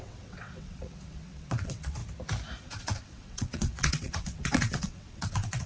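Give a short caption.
Typing on a laptop keyboard: faint, quick, irregular keystrokes in runs with brief pauses.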